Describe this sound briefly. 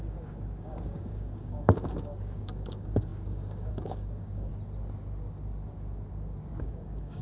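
Golf iron striking balls on a driving range.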